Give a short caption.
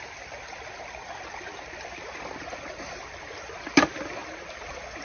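Shallow stream water trickling steadily, with hands working in it.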